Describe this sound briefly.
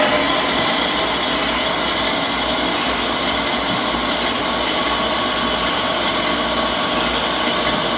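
Scotchman SU-280 G horizontal metal-cutting band saw running.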